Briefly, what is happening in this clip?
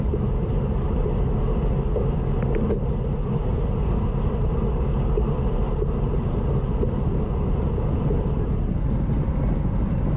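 Steady wind rush over a bike-mounted action camera's microphone, with road and tyre rumble, as a road bike is ridden at race speed.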